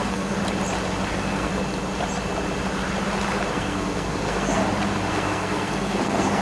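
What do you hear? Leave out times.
Steady low motor hum under water lapping and splashing that swells and fades.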